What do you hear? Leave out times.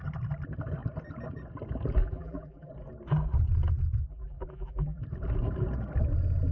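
Underwater breathing through the regulator of a Blu3 Nemo hookah dive system.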